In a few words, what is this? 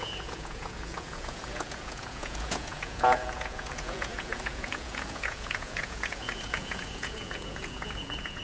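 car horn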